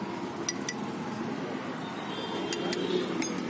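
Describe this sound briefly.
Drinking glasses clinking and knocking a few times as they are handled on a metal counter, over steady background noise.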